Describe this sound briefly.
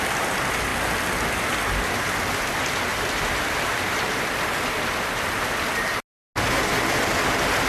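Steady rain falling on a multiwall (alveolar) polycarbonate roof, heard from beneath as an even hiss of drops.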